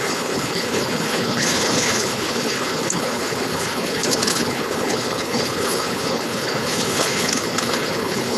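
Steady road and engine noise of a moving car heard from inside the cabin, with a few faint ticks about three and four seconds in.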